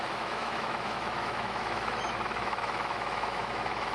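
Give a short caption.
Search-and-rescue helicopter hovering low over the sea during a winching exercise, its rotor and turbine engines giving a steady drone.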